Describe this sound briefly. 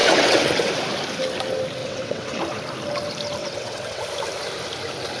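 Water lapping along the shore with light wind noise.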